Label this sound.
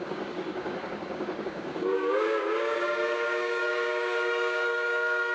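steam whistle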